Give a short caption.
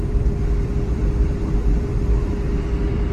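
Boeing 757-200 engine and airflow noise heard from inside the passenger cabin: a steady low rumble with a constant hum over it.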